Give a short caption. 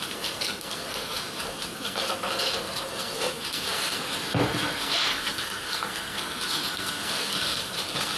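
Scattered clicks, taps and clatter of tools and small hard objects being handled and set down on a workbench.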